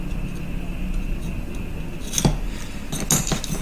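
Small printed circuit boards handled and set against one another on a work mat: a quiet stretch, then two light, sharp clicks about a second apart.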